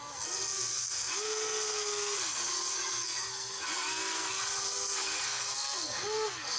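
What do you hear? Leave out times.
Huina 580 RC excavator's electric motors whining in many short runs as the arm and bucket are worked.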